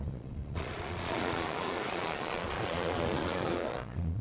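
Ship-launched missile firing: a loud rushing roar that bursts in under a second in, lasts about three seconds, then cuts off suddenly. A low rumble runs underneath.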